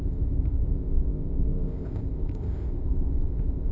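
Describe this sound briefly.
Steady low rumble of a car with its engine running, heard from inside the cabin.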